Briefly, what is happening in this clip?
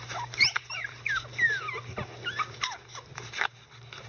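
Icelandic Sheepdogs whimpering.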